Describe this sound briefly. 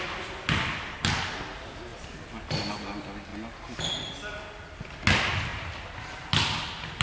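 A basketball bouncing on a sports hall's wooden floor.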